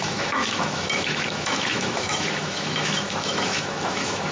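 Raw prawns being squeezed and tossed by hand in a glass bowl to coat them with turmeric and salt, giving irregular wet squelches and clicks, the sharpest about half a second in.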